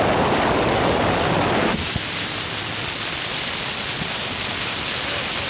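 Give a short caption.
Steady rush of wind and water from a powerboat running at speed across open sea.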